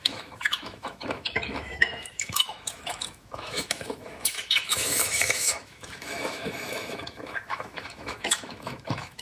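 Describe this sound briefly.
Close-miked eating sounds of raw sea cucumber in chili sauce: gloved hands squishing and dipping the wet pieces in the sauce bowl, with dripping and small clinks against the ceramic bowl. There are three louder wet, hissing bursts.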